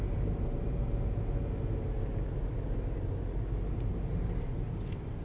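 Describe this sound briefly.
Steady low rumble of a car's engine and tyres on the road, heard from inside the cabin while driving.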